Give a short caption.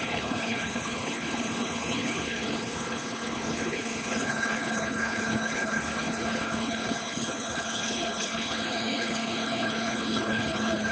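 Small tractor (malotraktor) engine running steadily as it drives along, with a constant low hum.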